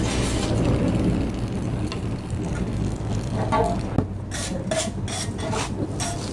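Oxy-fuel torch flame hissing steadily on a hot aluminium tube joint. From about four seconds in, a wire brush scrapes the joint in quick strokes, about three a second, cleaning the metal for the aluminium brazing rod.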